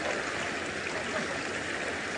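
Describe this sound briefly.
Shallow mountain stream running over a rocky bed: a steady rush of water.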